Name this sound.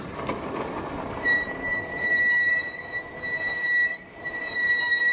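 bicycle brakes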